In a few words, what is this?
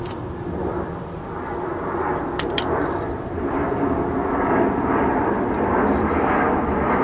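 engine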